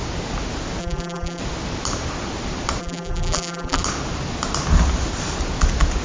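Computer mouse clicking: about ten sharp, irregular clicks while a widget is dragged and resized on screen, with a couple of soft low thumps about four and a half seconds in.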